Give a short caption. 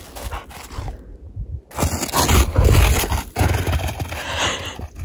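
Footsteps crunching irregularly through crusted snow.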